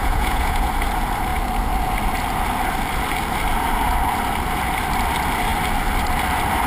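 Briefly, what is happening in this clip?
Bicycle rolling steadily along a gravel-and-dirt trail: continuous tyre noise on the loose surface, with wind on the microphone and a few light ticks.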